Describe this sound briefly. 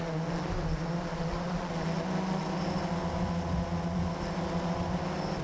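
Electric motors and propellers of a small multirotor drone humming steadily as it flies, rising and falling in pitch as the throttle changes, heard close up from the camera mounted on the craft.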